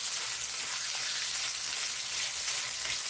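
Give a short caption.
Small gram-flour-coated marinated fish dropped into hot oil in a pan, sizzling steadily while a spatula spreads them out.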